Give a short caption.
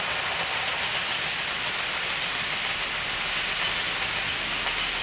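Two 00 gauge model steam locomotives, rebuilt West Country class Pacifics, running round a layout with freight wagons: a steady whirring rush of small electric motors and metal wheels on the rails. Both are running fast with light loads.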